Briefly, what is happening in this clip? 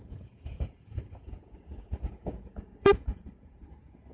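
Traffic noise from a jammed freeway of slow-moving cars.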